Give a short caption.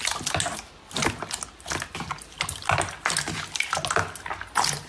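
Clear slime mixed with foil pieces and glitter being pressed and kneaded by hand, making dense wet clicks and pops.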